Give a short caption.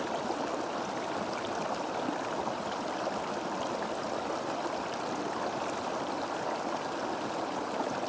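Stream flowing fast over and between rocks, a steady, unbroken rush of water.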